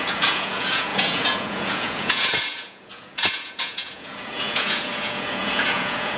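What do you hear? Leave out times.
Steel motorcycle wheel rims clanking and clinking against each other as they are handled and tossed onto a pile, with repeated sharp metallic knocks.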